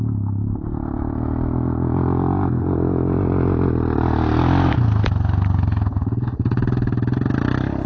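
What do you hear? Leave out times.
Suzuki LTZ400 quad bike's single-cylinder four-stroke engine running and revving.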